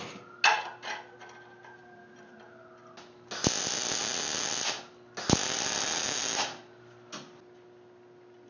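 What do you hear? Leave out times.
A few knocks of steel stock.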